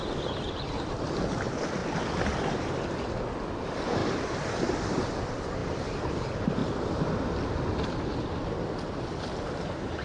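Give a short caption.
Ocean surf washing against a rock ledge, with steady wind noise on the microphone and one sharp knock late on.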